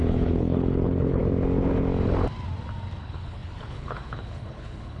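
Honda ADV 160 scooter's single-cylinder engine running at a steady speed, then an abrupt drop about two and a half seconds in to a quieter, steady low rumble.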